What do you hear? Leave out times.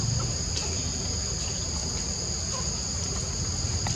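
Insects droning steadily at two high pitches, over a low rumble.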